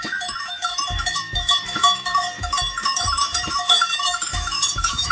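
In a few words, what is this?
goat bells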